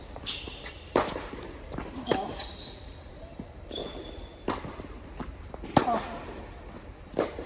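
Tennis rally on an indoor hard court: racquets striking the ball and the ball bouncing, a sharp crack every second or so, each echoing in the hall. Short high squeaks of tennis shoes on the court come between the hits.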